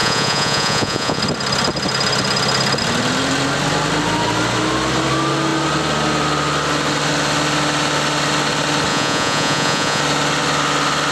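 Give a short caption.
Caterpillar C4.4 four-cylinder diesel engine of a power unit running.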